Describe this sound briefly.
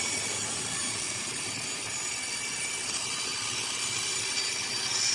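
Table saw blade cutting lengthwise through a thick wooden block.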